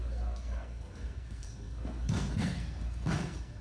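Three sharp slaps of bodies and hands on foam grappling mats during a jiu-jitsu roll: two in quick succession a little past halfway, then a third about three quarters of a second later.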